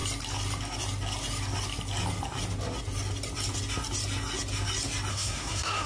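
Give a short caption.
A wire whisk stirring hot milk in a metal saucepan as a custard-powder mixture is poured in, its wires scraping and clinking against the pan in quick repeated strokes.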